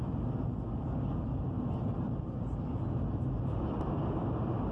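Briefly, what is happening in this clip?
Steady, deep rumble of a high-speed train running at speed, heard from inside the passenger cabin: wheels on rail and air rushing past, at an even level throughout.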